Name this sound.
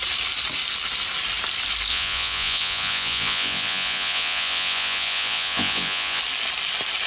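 frying chicken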